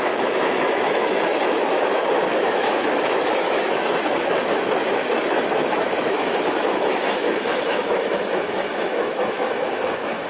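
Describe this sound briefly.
Freight train tank cars rolling past close by.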